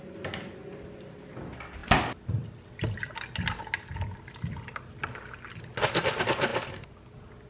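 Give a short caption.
Drink being made in a glass: a glass clinks as it is taken out.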